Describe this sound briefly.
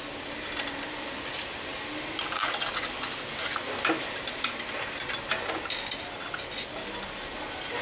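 Steel tie rods being slid through an electric motor's cast frame and their nuts fitted: scattered light metallic clicks and clinks in several short clusters.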